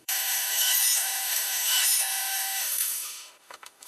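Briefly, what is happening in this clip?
Ryobi trim router spinning at speed and cutting an edge profile on a plywood block.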